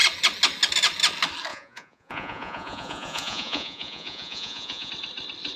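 Electric starter cranking the Honda TMX Supremo 150's single-cylinder engine in a quick, even chatter for about two seconds; the starter turns again now that the corroded battery terminal has been cleaned. After a brief break the engine is running steadily at idle.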